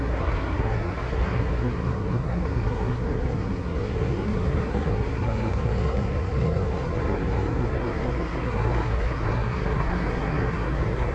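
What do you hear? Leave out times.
Steady rush of wind on the microphone and road noise while riding a bike, with a faint, even whine above it.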